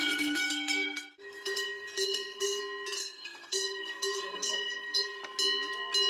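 Large cowbells on the collars of grazing cows clanging unevenly as the cows move and crop grass, several bells of different pitch ringing together. One bell dominates at first; about a second in, a different, higher bell takes over.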